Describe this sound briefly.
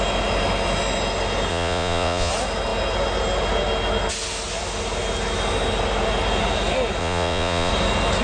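Union Pacific Big Boy 4014 steam locomotive and its train rolling slowly past: a steady low rumble with whining tones over it, and a crowd talking alongside.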